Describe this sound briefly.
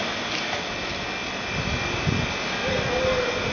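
Construction machinery running steadily at a street-works site, with a few low thuds and faint distant voices.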